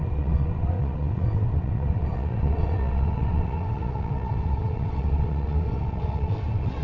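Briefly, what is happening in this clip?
Dubai Metro train running along its elevated track, heard from inside the carriage: a steady rumble of wheels and running gear with a faint steady whine above it.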